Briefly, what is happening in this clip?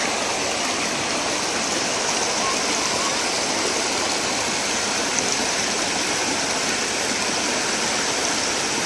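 Creek water rushing steadily where it spills over a log laid across the stream.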